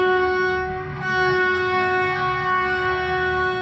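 Horn of an approaching RGE-24 diesel locomotive sounding one long, steady blast that eases briefly about a second in and then comes back full, a warning to people on the track.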